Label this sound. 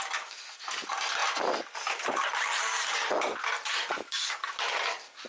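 power drill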